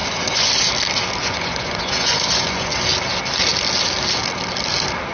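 Outdoor background noise picked up by a handheld phone's microphone, a steady hiss with several stretches of brighter rustling hiss and no speech.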